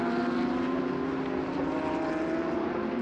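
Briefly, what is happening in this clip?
GT3 race cars accelerating on the circuit: several engines overlap, their notes climbing and dropping back again and again as they shift up through the gears.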